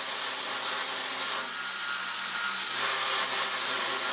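Backstand belt grinder running, with a knife handle being profiled against its small contact wheel: a steady grinding hiss over the motor's hum. The grinding eases for about a second around one and a half seconds in, then picks up again.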